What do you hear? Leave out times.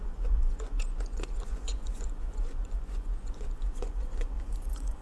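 Close-up chewing and crunching of a mouthful of soaked edible clay, with many small crisp crackles as the wet chunks are bitten and ground.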